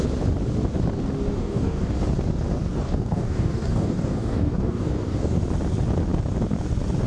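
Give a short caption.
Wind buffeting the microphone on a moving motorcycle, a CFMoto NK400, with a steady rush of noise.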